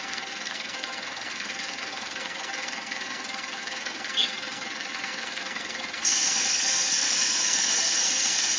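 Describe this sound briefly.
SYZG wheel loader's diesel engine running steadily on a test run after servicing.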